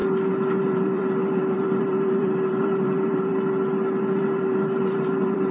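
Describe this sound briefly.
Cosori 5.8-quart air fryer running at 400 degrees: a steady fan hum with one strong held tone. A few faint clicks of a serving spoon against the rice cooker pot.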